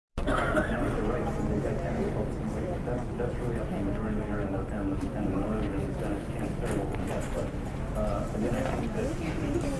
waiting at the airport
2010 04 25 waiting in the denver airport for a flight to san francisco.